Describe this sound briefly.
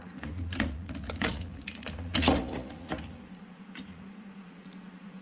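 Handling of an opened RC radio transmitter's plastic case and battery.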